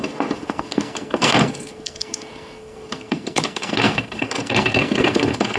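Small plastic clicks and taps of screws and a hand screwdriver being worked into the plastic housing of a washing machine's control circuit board, with a heavier knock about one and a half seconds in and a run of quick ticks in the second half.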